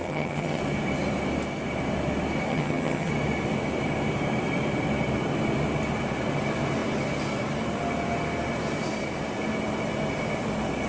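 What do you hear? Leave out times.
Steel coil slitting line running: sheet steel paying off the coil through the rollers and slitter, a loud, steady machine noise with a steady high whine over it.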